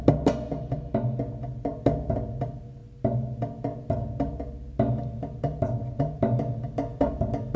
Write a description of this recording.
The recording was performed at a monastery built at the end of the majestic agiofarago gorge. Inside there is a huge door made out of steel, kind of like a prison cell door, that makes a tremendous sound. I used it as a percussive instrument to make this recording. The recorder was placed on the door.